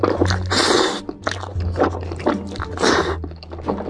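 Close-miked mouth sounds of a person eating noodles: two longer slurps with wet chewing and lip-smacking clicks in between.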